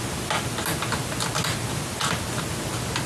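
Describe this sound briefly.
Irregular sharp plastic clicks and snaps of a Sony VAIO laptop's plastic bottom casing being prised apart by hand along its seam.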